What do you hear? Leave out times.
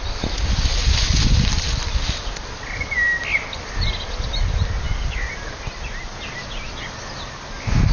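Small birds chirping and singing in the background, in short rising and falling notes.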